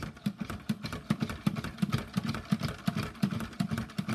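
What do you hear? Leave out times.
Water splashing and dripping as shiso leaves are swished and lifted out of a bowl of water by hand.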